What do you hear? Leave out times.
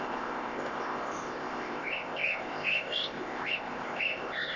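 Birds chirping in short quick series a few times, over a steady outdoor background hiss.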